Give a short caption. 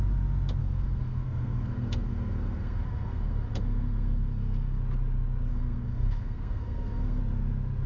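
Mercedes-Benz Actros truck on the move, heard from inside the cab: a steady low diesel engine drone under road and tyre noise, its pitch shifting a few times. Occasional faint sharp ticks.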